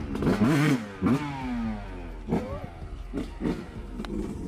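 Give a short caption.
Yamaha YZ125 two-stroke single-cylinder dirt bike engine revving hard, its pitch repeatedly rising and falling with throttle blips.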